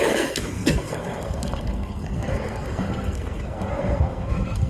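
Lake water splashing and trickling around a swimmer, with a few sharper splashes in the first second.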